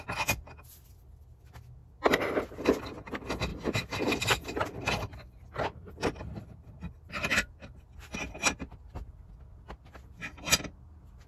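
Steel roller drive chain being handled and laid into the jaws of a steel bench vise: a run of short metallic clinks and rattles as the links knock against each other and the vise, in clusters over several seconds.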